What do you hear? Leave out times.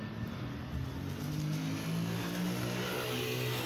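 An Airbus A320 airliner's jet engines roaring as it passes low overhead on final approach with its landing gear down.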